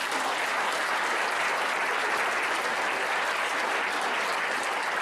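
Audience applauding in a large hall: steady, sustained clapping from many hands that starts sharply and holds at an even level.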